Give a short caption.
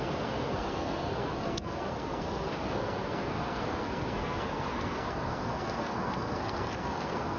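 Water pouring over a low dam spillway: a steady rush of falling water.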